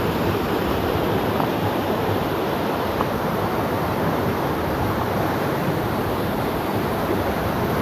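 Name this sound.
waterfall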